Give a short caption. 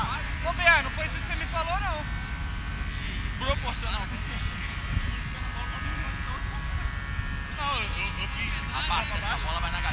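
Distant shouts and calls from football players, over a steady low rumble of wind on the microphone.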